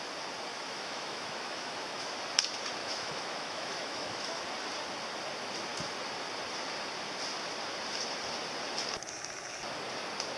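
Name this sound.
ambient noise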